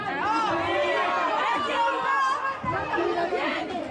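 Several voices shouting and calling over one another, players and spectators at an amateur football match; the shouting swells just after the start and stays loud.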